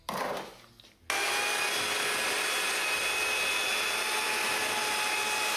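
Handheld electric paddle mixer switched on about a second in, then running steadily with a motor whine as it mixes a bucket of wet clay plaster.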